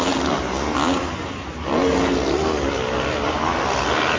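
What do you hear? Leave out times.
Motocross bike engines revving up and down repeatedly as riders race around the dirt track.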